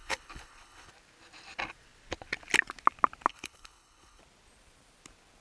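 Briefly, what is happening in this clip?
River water splashing close to the microphone as a trout is handled at the surface. A few sharp knocks and drips follow.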